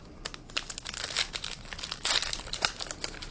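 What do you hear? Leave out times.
Foil wrapper of a 2018 Topps Big League baseball card pack crinkling as it is handled and torn open.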